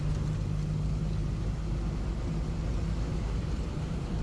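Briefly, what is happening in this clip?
Steady low engine hum and road noise of a moving motor vehicle.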